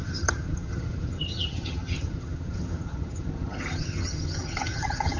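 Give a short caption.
Thick mango lassi pouring from a blender jar into a drinking glass, a faint soft patter of the liquid landing.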